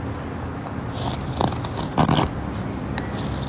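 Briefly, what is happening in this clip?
Mora sloyd carving knife slicing shavings from a piece of wood in a handful of short scraping cuts, five or six strokes spaced irregularly.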